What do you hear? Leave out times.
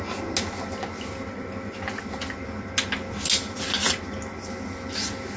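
A laptop being opened and its keys and touchpad tapped and clicked: scattered light clicks.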